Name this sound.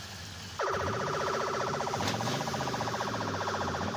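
siren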